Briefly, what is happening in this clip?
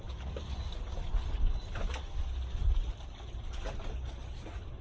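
A boat engine running with a steady low rumble, with wind buffeting the microphone and occasional knocks.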